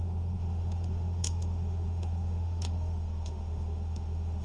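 A steady low hum, with a few light clicks as hands work on parts in a car's engine bay.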